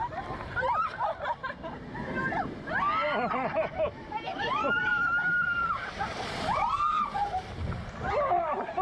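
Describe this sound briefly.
Several people screaming and shrieking in long, high cries as they ride down a water slide together, over water rushing and sloshing in the chute.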